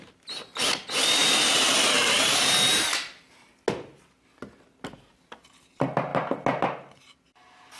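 Craftsman 19.2V cordless drill boring a pocket hole through a pine board in a pocket-hole jig: about two seconds of whirring, the motor's whine dipping in pitch as the bit bites and then recovering before it stops. Afterwards a scattering of knocks and clacks as the board and drill are handled.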